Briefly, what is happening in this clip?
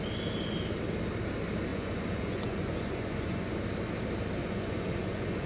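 Diesel multiple unit's engine running steadily at a standstill.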